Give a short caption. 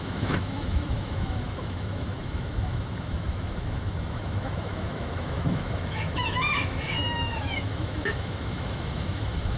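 Backyard chickens clucking and calling.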